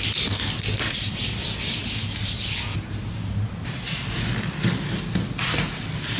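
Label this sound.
hands rubbing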